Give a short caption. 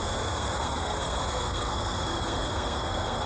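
Steady chorus of crickets and other singing insects: several high, continuous trills at different pitches layered together.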